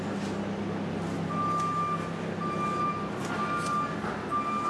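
A vehicle reversing alarm beeping about once a second, starting about one and a half seconds in, over a steady low hum.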